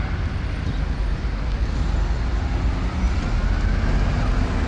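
Road traffic passing on a city street: a steady low rumble of car engines and tyres.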